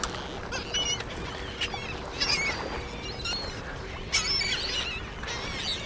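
A flock of seabirds calling over and over, short harsh calls overlapping one another, as they work a school of baitfish driven to the surface by feeding fish. Under them runs a faint steady hum.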